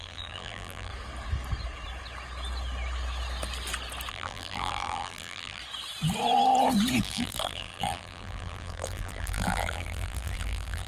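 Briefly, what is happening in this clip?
Shallow river water splashing and trickling as a keepnet holding barbel is handled in the water, with small scattered splashes and knocks.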